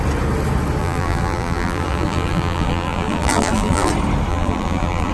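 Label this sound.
tractor and baler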